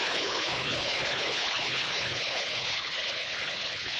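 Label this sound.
hiss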